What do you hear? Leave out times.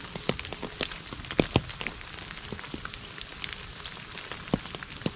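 Rain falling into a shallow puddle on a leaf-covered path: a steady hiss of rain with many separate close drops landing as sharp, irregular plinks.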